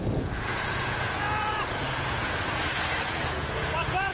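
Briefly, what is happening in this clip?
Enduro motorcycle engine running as the bike is ridden along a rough forest track, revving up and down.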